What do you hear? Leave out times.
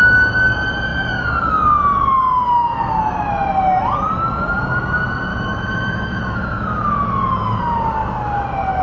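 Emergency-vehicle siren going by.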